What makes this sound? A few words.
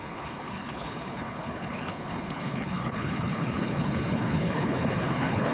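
tennis racket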